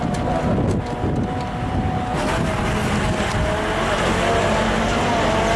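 Engine and drivetrain of a moving vehicle, heard from inside it: a steady whine that wavers slightly in pitch over a low rumble.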